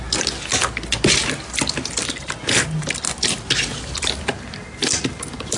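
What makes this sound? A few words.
slime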